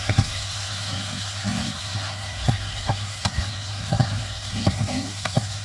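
A wooden spatula stirring diced vegetables and prawns in a nonstick pot, the food sizzling with a steady hiss, and the spatula knocking against the pot now and then. A steady low hum runs underneath.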